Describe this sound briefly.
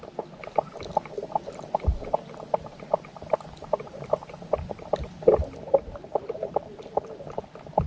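Underwater sound of a fish pond, picked up by a submerged camera.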